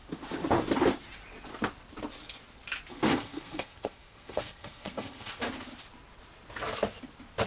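Rummaging through cardboard boxes: rustling and handling noises with scattered knocks, the loudest a sharp knock about three seconds in.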